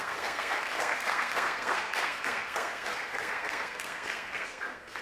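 Audience applauding, a dense patter of clapping that fades away near the end.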